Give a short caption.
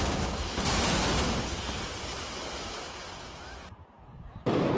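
Building implosion.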